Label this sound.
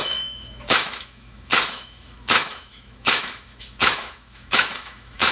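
airsoft pistol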